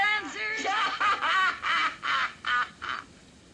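A woman's shrill, cackling laughter in quick short bursts, dying away about three seconds in.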